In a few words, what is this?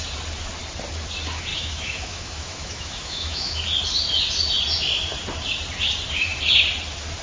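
bird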